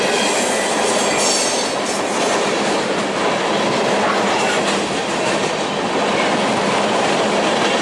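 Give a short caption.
BNSF manifest freight train's tank cars and covered hoppers rolling past close by: a steady, loud rumble and clatter of steel wheels over the rail. Faint high wheel squeals come and go.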